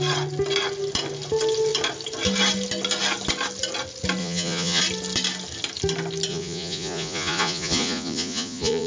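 Whole spices sizzling as they fry in hot oil and ghee in an aluminium pressure cooker, with a metal spatula stirring and scraping against the pot in frequent short strokes.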